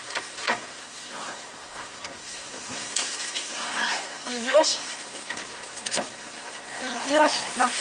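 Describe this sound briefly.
Pigeons cooing.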